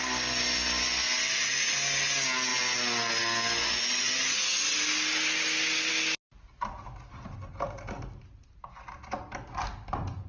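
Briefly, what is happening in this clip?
Angle grinder running at full speed and cutting into a red plastic well riser, its pitch wavering as the disc bites.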